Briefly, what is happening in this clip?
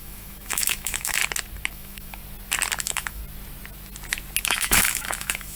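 Plastic film wrapper of a packaged rice ball crinkling as a hand handles it. The crinkling comes in several short spells.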